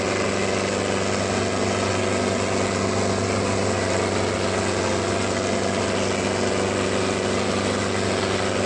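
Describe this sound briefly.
Tractor diesel engine running at a steady, unchanging speed, pulling a harrow.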